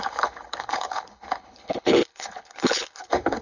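Plastic parts bag crinkling as small parts are handled and picked out of it, then a few sharp knocks near the end, the loudest sounds in the stretch.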